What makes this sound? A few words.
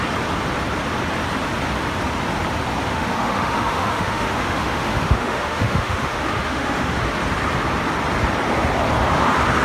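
river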